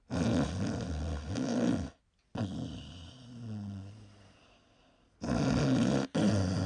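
A sleeping man snoring heavily: several long, rough, low snores, each a second or two, with short pauses between breaths.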